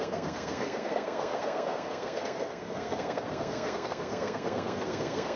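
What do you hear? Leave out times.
Long freight train rolling past at close range: steady wheel-on-rail rumble of loaded freight cars with a running clickety-clack of wheels over rail joints.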